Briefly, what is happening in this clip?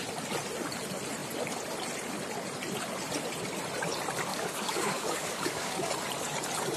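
Waterfall: water falling and splashing steadily, an even rushing with small splashes through it.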